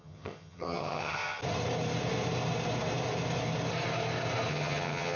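Horizontal metal-cutting bandsaw starting abruptly about a second in, then running steadily with an even hiss over a low hum as it cuts steel stock.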